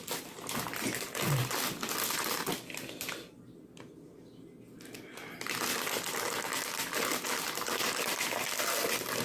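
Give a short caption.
Plastic snack wrapper of a biscuit packet crinkling and rustling as it is opened and handled, in two long bouts.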